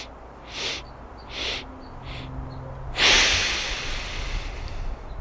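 A man breathing in a breathwork exercise: short, sharp sniffs in through the nose, about one a second, making up a stepped five-part inhale. About two and a half seconds in comes a long exhale that fades away, and a fresh sniff starts the next inhale near the end.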